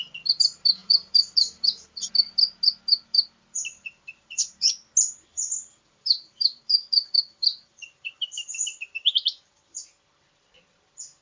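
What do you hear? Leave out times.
Male van Hasselt's sunbird singing.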